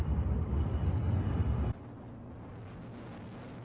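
Loud low rumble that cuts off abruptly about two seconds in. It gives way to a quieter steady rumble with a faint hum inside the Soudan Mine's hoist cage as it rides down the shaft.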